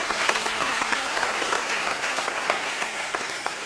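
Audience applauding, the clapping slowly dying away toward the end.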